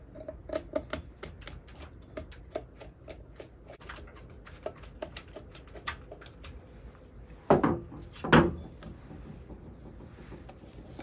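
Hand screwdriver driving small screws to fasten a steel bracket onto a Hyosung 8000R ATM keypad, a quick run of small clicks and ticks. About seven and a half seconds in come two loud knocks close together, then quiet handling.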